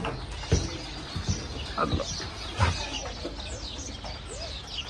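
Birds chirping and calling, with a run of quick, high chirps falling in pitch in the second half. A short, loud sound comes just after the start.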